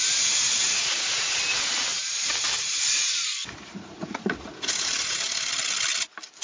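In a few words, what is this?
power tool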